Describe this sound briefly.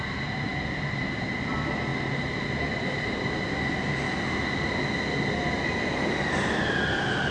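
Kobe Subway 5000 series linear-motor train pulling into the station. A steady high whine from its drive rises slowly in level over the running noise as it approaches.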